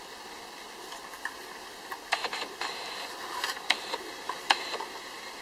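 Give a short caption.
Light, irregular clicks and taps of a tin-plate toy gun being handled and turned, over faint hiss.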